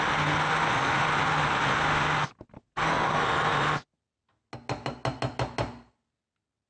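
Hand-held stick blender running in a glass jug, puréeing cooked tomatoes: a steady motor hum with churning. It stops briefly about two seconds in, runs again for about a second, then gives a quick series of short bursts before going quiet.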